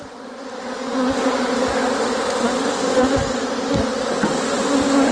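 Swarm of honey bees flying around an opened hive, a steady buzzing hum that swells about a second in.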